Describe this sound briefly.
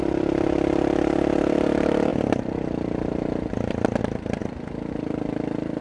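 Honda XR650R's 649 cc single-cylinder four-stroke engine and exhaust pulling through the gears while riding, the revs rising and dropping away between shifts.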